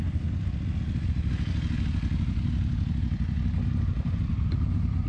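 Motorcycle engines running at low speed close by, a steady low rumble, as loaded touring bikes pull up together.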